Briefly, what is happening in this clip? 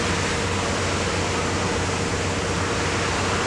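Hiss of a marine diesel fuel valve on its high-pressure test rig.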